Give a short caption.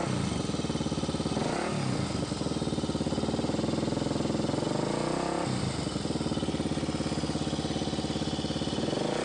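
Honda ATC 350X's single-cylinder four-stroke engine running, revved up and down repeatedly.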